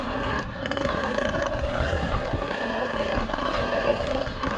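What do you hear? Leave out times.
Kawasaki KX65 dirt bike's two-stroke single-cylinder engine being ridden, its pitch rising and falling again and again with the throttle.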